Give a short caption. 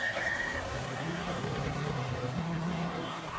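Street noise from a convoy of trucks: engines running.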